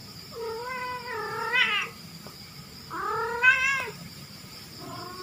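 Kitten meowing: two long, drawn-out meows of about a second and a half each, the second the loudest, then a short, fainter meow near the end.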